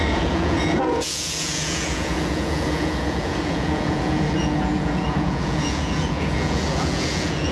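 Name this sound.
freight train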